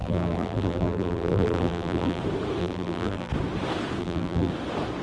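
Wind buffeting the microphone over the rush of waves along the hull of a Najad 440 sailing yacht under sail in choppy water, a steady noise with no break.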